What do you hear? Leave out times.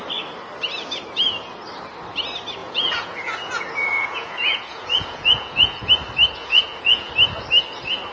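Songbirds singing in short chirping phrases.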